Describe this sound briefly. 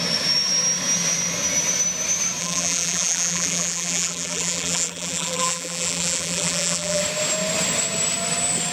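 Kaman K-MAX K-1200 helicopter's turboshaft engine spooling up during start-up: a high whine rising steadily in pitch throughout.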